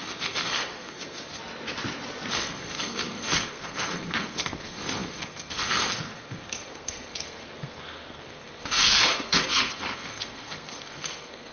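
Short, irregular scraping and rubbing strokes of paint being worked onto a canvas, with a louder stroke about eight and a half seconds in.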